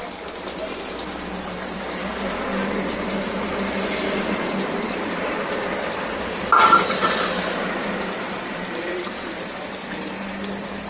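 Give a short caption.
Steady sizzling from the biryani pot on the stove, with a few sharp clinks of a steel spoon against a small steel bowl and the aluminium pot.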